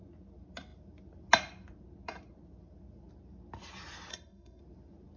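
A metal spoon clicking against a ceramic casserole dish and a plastic tub while whipped topping is spread, a handful of sharp clinks, the loudest about one and a half seconds in. About four seconds in, a short scrape as the spoon scrapes whipped topping out of the plastic tub.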